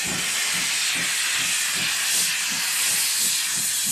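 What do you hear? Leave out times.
Class 50 steam locomotive blowing a loud, steady hiss of steam from around its cylinders as it starts, with regular low exhaust chuffs underneath.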